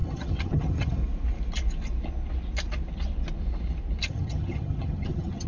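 Chewing, with light clicks of wooden chopsticks against a stainless steel lunch container, over a steady low rumble, and one dull thump about three quarters of a second in.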